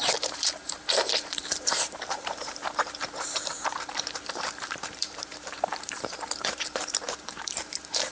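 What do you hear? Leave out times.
Close-miked eating: biting and chewing soft, saucy braised meat, with many short sharp mouth clicks and the sound of pieces being torn apart by hand.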